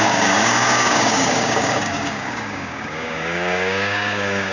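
Snowmobile engine revving: its pitch wavers, then climbs about three seconds in and holds steady at high revs.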